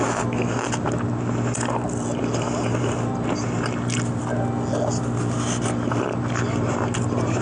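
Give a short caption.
Close-miked crunching of a mix of powdery shaved ice and crushed ice being bitten and chewed: irregular soft and hard crunches with sharp crackles.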